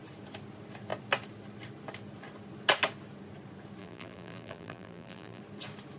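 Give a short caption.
Sharp, irregular plastic clicks and knocks as cleaned tackle box drawers are handled and slid back into the box, over a steady low hum.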